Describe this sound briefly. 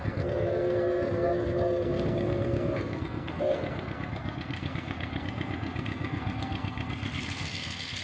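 Belt-driven shingle mill saw powered by a Woods Brothers steam engine, running with a steady rhythmic beat.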